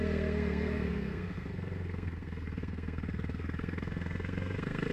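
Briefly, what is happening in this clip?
Honda CRF450R dirt bike's single-cylinder four-stroke engine idling steadily.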